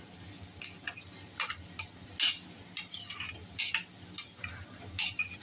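Metal spoon stirring thick yogurt chutney in a stainless-steel bowl. It clinks and scrapes against the bowl about a dozen times at an uneven pace.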